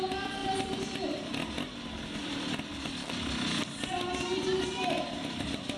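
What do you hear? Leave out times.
Trials motorcycle engine ticking over with short throttle blips.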